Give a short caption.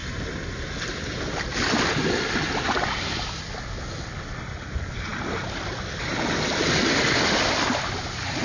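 Small waves washing in shallow sea water.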